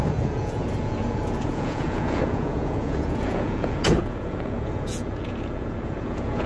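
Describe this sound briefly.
Heavy-duty tow truck's diesel engine running, heard from inside the cab.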